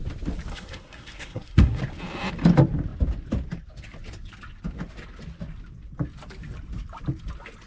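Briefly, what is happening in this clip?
Sea water sloshing and lapping against the hull of an outrigger boat, with irregular small splashes and knocks.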